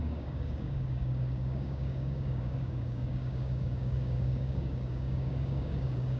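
4WD engine idling steadily, a low even hum.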